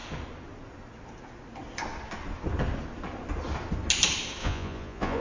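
Footsteps, scuffs and squeaks of shoes and a dog's feet on rubber gym flooring, with two louder scuffs about a third of half a second in and near four and a half seconds in.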